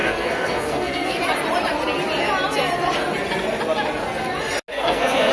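Crowd chatter: many overlapping voices talking at once, cut off briefly about four and a half seconds in before the babble resumes.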